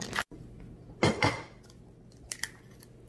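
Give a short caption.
Plastic food-prep gloves crinkle as hands squeeze and press cooked rice, over a steady low hum.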